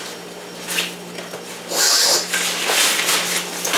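Nylon fabric of a hiking backpack rustling as its main compartment is opened and rummaged, with the loudest rustle about one and a half seconds in.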